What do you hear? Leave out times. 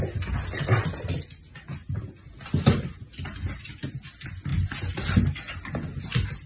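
Five-week-old goldendoodle puppies playing, with small puppy noises, rustling on blankets and irregular soft thumps.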